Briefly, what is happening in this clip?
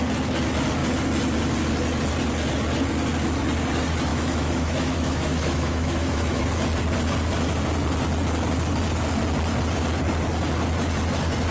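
The 427 V8 of a 1970 Chevy Nova drag car, topped with two four-barrel carburetors, idling steadily.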